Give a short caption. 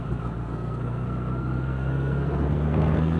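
Motorcycle engine heard from an on-board camera.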